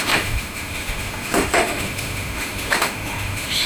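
A few sharp plastic clicks and taps as a hand handles the split air conditioner's indoor unit casing and louver, over a faint steady hum.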